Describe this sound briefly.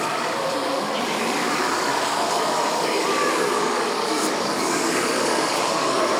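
The intro of a metal track.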